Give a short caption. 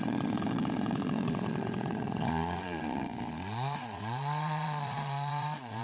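Small chainsaw revving up and down over its idle.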